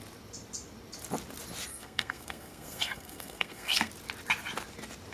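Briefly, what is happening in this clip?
Small dog pawing and snapping at a cicada on carpet: irregular soft clicks, scratches and rustles.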